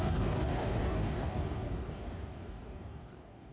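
The closing sound of a neurofunk drum and bass track dying away: a rough, noisy tail with a heavy low rumble that fades steadily to silence.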